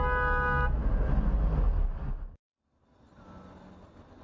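Loud rumbling traffic and road noise with a car horn sounding for about a second at the start; it cuts off abruptly about two and a half seconds in. After that comes quieter steady road noise from a car driving.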